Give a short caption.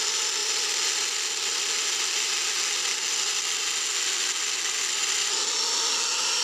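Electric angle grinder with an abrasive disc cutting into the rusty steel plate of an old speaker magnet, the motor running with a steady grinding noise.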